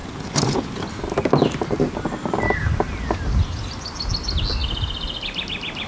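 Knocks and rattles of tackle being handled in a boat, the loudest a sharp knock a little under one and a half seconds in. From about halfway, a songbird sings a fast series of high repeated notes that step down in pitch and end in a falling flourish.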